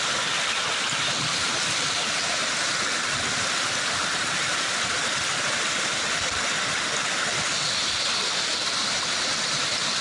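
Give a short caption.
Shallow water running over stone steps: a faint, steady, even rush.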